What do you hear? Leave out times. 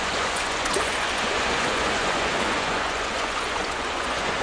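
Steady rain falling, a continuous even hiss with scattered faint drop ticks.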